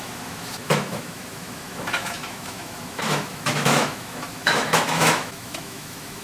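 Kitchen clatter: dishes and containers knocked and set down in a handful of sharp clacks, one about half a second in and a quick cluster in the middle, over a steady background hum.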